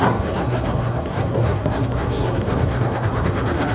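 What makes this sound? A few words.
pen on paper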